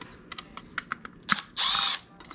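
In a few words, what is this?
cordless driver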